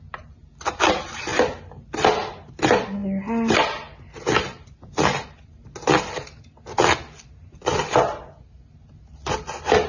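Kitchen knife slicing an onion into thin slices on a bamboo cutting board: each stroke ends in a sharp knock of the blade on the wood, about two a second, with a pause of a second or so near the end.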